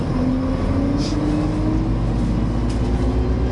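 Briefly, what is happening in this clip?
Karosa Citybus engine heard from inside the bus.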